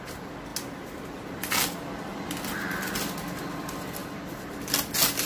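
Dry coconut leaflets rustling and tearing as the papery leaf blade is stripped from the stiff midrib by hand: a few short, crisp rasps, the loudest near the end.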